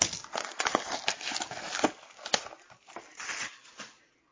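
Plastic shrink wrap being torn and crinkled off a sealed Panini Plates & Patches trading-card box: a run of irregular crackling rustles and sharp snaps that stops about four seconds in.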